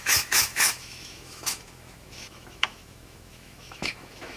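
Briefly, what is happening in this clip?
Hand hammer striking a hot steel punch tip on an anvil.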